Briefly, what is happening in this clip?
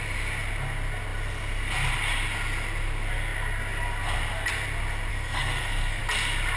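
Ice hockey rink ambience with play at the far end.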